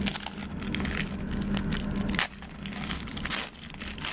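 Crinkling of a trading card pack's plastic wrapper as it is handled and opened, a dense run of sharp crackles with one loud snap about two and a half seconds in, then quieter crackling.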